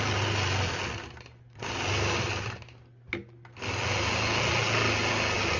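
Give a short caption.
A longarm quilting machine stitches along a ruler in the ditch around a quilt block.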